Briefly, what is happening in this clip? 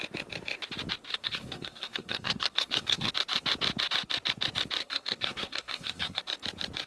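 Hack shack spirit box, a radio hacked to sweep non-stop through the stations, chopping out a rapid, even stream of static and brief radio fragments.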